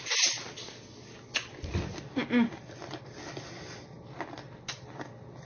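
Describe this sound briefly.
Phone being handled close to the microphone: scattered clicks, scrapes and rustling of fabric brushing against it.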